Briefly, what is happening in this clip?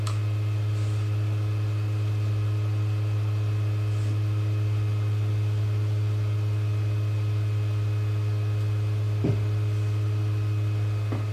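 Steady electrical mains hum from the bench setup, with a few faint clicks of small tools handled on the bench.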